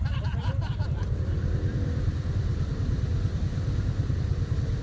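Quad (ATV) engine idling steadily, a low even rumble. A person's voice calls out briefly in the first second.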